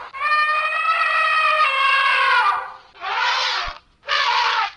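African elephant trumpeting: one long, high call lasting about two and a half seconds, falling slightly in pitch, then two shorter, noisy blasts with no clear pitch.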